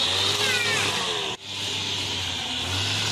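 Small petrol engine of a shoulder-slung grass trimmer running steadily while cutting grass, with a brief sudden drop about one and a half seconds in before the running resumes.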